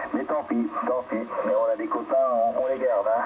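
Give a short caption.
Speech received over an HF amateur radio transceiver on the 40-metre band, heard through its loudspeaker, continuous but with the words not made out.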